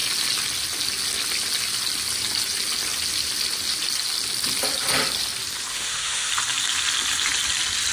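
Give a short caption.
Flour-dredged flatfish frying in hot oil in a pan, a steady dense sizzle.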